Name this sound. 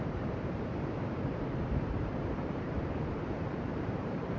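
river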